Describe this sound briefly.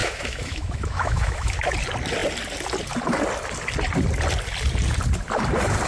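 Kayak paddles dipping into a river: irregular small splashes and drips of water, over a steady low rumble.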